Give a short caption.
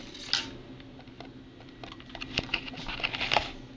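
Handling noise from a PVC-tube RC bait boat being picked over by hand: scattered clicks and knocks.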